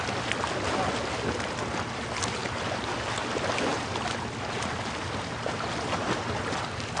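Outdoor waterfront ambience: steady wind and water noise with scattered light clicks and knocks over a faint low hum.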